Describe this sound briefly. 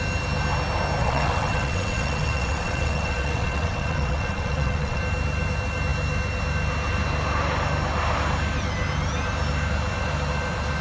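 Long intermodal freight train of container and trailer flatcars rolling past a grade crossing.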